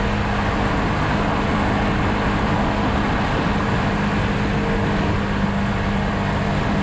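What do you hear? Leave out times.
2020 Yamaha SMax scooter's 155 cc single-cylinder engine running steadily at cruising speed, with wind and road noise over it.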